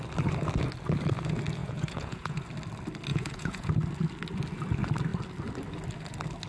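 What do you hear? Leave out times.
Muffled water noise heard through a camera held below the surface: an uneven low rumble of moving water, with scattered clicks and knocks.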